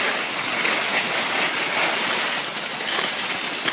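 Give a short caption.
Steady rushing hiss of skis sliding and scraping over packed snow while skiing downhill, with faint scratchy bits mixed in.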